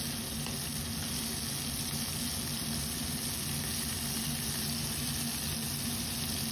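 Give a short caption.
Battered prawns deep-frying in a pot of hot oil: a steady sizzle with a few sharp pops, over a low steady hum.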